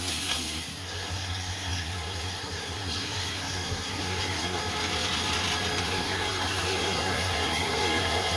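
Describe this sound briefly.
Bangladesh Railway diesel-electric locomotive approaching and passing close at low speed.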